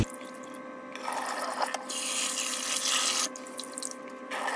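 Water sloshing and swishing as hands stir and rinse soaked glutinous rice in a stainless steel bowl of water, in two spells.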